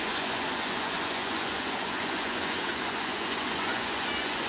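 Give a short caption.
Turbulent water of the Mahanadi river rushing and churning through a line of white water, a loud, steady rush.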